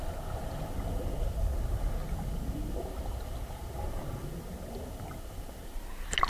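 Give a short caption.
Creek water heard underwater by a submerged camera: a steady low rush of flowing water.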